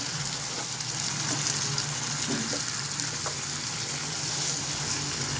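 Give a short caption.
Cubed pork frying in a nonstick pan with onion and garlic, giving a steady sizzle that turns wet and bubbly as the meat simmers in the juices it has released. A wooden spatula stirs it now and then.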